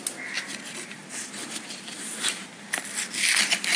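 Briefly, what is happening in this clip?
Cardboard watch box being handled and opened.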